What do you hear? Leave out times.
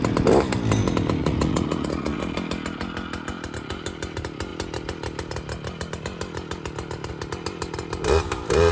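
A brand-new Stihl FS 561 C-EM brush cutter's two-stroke engine running on its first start.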